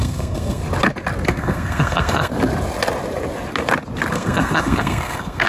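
Skateboards on concrete: several sharp clacks of boards popping and slapping down, with wheels rolling between them.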